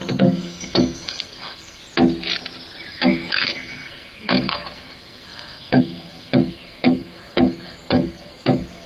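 Broad axe chopping into the side of a pine log while hand hewing it square: a steady run of sharp blows, roughly one every half second to a second, each with a short ringing note from the wood.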